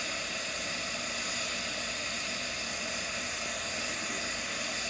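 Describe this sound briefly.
Steady hiss of steam escaping from a stationary LMS Ivatt Class 2MT 2-6-2T steam tank locomotive, with no exhaust beats.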